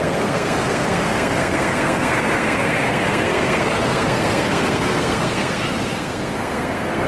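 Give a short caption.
Surf breaking and washing up a sandy beach.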